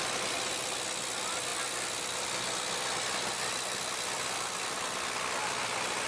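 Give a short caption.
Boat engine running at a steady speed, an even drone under a constant hiss.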